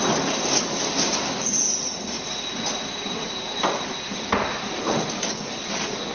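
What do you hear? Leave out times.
Winery grape-reception machinery (conveyor and destemmer) running with a steady high whine and continual rattling clicks.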